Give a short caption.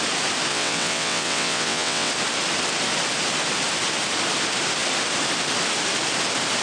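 Waterfall: a loud, steady rush of falling water that never changes, more hiss than deep rumble.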